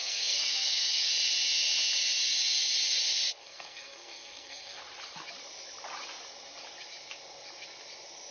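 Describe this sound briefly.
Forest insects droning: a steady high-pitched whine.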